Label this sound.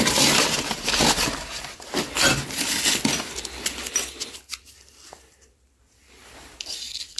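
paper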